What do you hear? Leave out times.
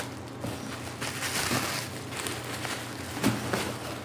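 Cardboard box and bubble-wrap packaging being handled.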